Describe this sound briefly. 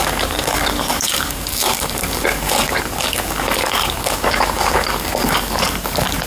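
Close-miked eating sounds: crisp crunching bites of raw cucumber and chewing.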